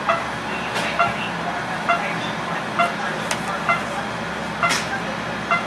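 Hospital bedside patient monitor beeping steadily, a short beep about once every 0.9 seconds, over a low steady hum, with a few sharp clicks in between.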